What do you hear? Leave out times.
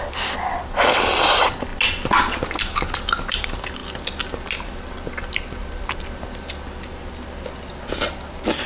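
A person chewing a mouthful of duck hotpot and rice vermicelli close to the microphone, with many small wet mouth clicks.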